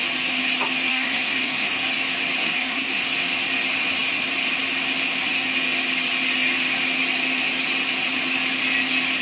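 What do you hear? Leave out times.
Horizontal band sawmill running steadily.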